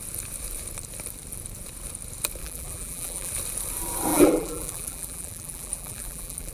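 A racing snowmobile passes close by about three and a half seconds in, its engine swelling briefly and then fading, over a steady hiss with scattered faint ticks.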